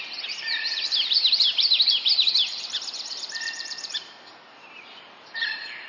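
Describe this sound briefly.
Nature recording of several birds chirping, trilling and calling over a soft background hiss.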